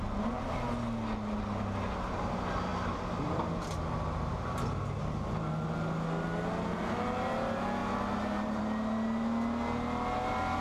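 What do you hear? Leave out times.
In-cabin sound of a Spec E30 BMW race car's M20 inline-six under racing load.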